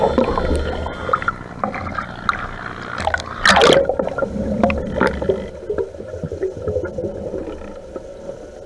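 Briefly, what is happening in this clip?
Underwater sound of a freediver swimming with a speargun.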